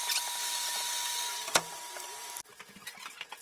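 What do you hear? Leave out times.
A power tool's motor runs steadily with a high, even whine.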